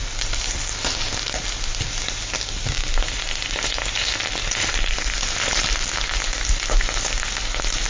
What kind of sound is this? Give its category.
Sound effects > Objects / House appliances